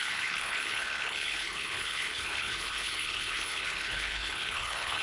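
Cordless electric dog clippers running steadily, shaving the fur on a puppy's neck and chest.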